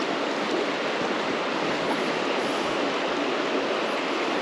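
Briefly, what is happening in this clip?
River water rushing, a steady, even wash.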